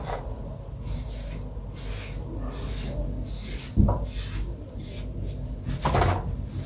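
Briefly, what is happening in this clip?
A few dull knocks and clatters over a low steady background hum.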